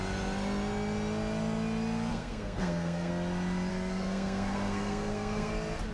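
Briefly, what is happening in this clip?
Classic Mini race car's engine heard from inside the cabin, pulling hard through the gears.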